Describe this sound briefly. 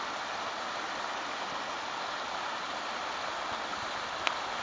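Rain-swollen woodland creek rushing and splashing over small rock cascades: a steady rush of water.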